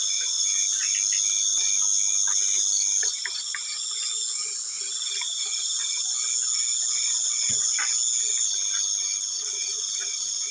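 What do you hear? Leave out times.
A chorus of crickets and other night insects, several steady high-pitched trills with fast pulsing, overlapping in layers.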